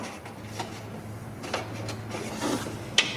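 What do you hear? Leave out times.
Irregular clicks, knocks and rubbing of metal parts against the sheet-metal shell of a BMW E46 door as a window regulator is worked into place and its mounting nuts are started.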